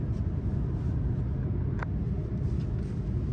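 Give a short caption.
PDQ LaserWash 360+ touchless in-bay car wash running.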